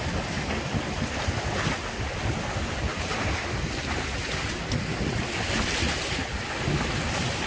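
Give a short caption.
Water rushing and splashing past the hulls of a Windrider 17 trimaran under sail, with wind buffeting the microphone in a steady low rumble. Now and then the water's hiss swells louder as a wave slaps by.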